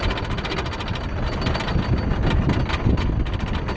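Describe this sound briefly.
Wooden roller coaster's chain lift clattering rapidly under the train as it climbs the lift hill.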